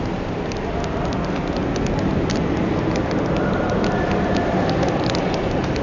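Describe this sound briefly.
Scattered small clicks and rustles of a leather handbag being handled and opened, over a steady low background rumble.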